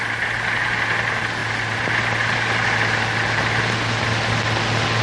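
Tractor drawing a disc stubble plough: steady machine noise, a low hum under a hiss, slowly getting louder.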